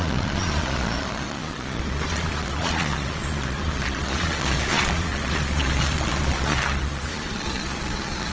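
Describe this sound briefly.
Steady low outdoor rumble of wind on the microphone and distant engine noise.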